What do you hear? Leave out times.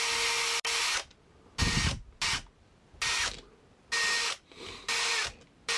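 Cordless drill-driver whining in short bursts, backing screws out of a Jabsco shower sump pump's housing.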